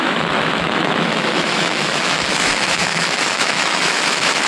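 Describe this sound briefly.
Rain falling on a nylon tarp over a hammock.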